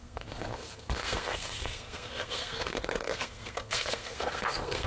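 Handling noise of a large picture book being lowered and set aside: paper and glossy cover rustling, with several sharp knocks and thumps.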